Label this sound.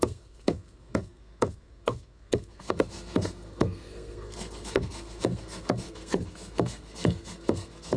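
chopping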